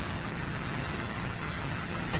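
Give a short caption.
A freight train, hauled by a red SBB electric locomotive and made up of container and tank-container wagons, passing close by with a steady rumble of wheels on rail.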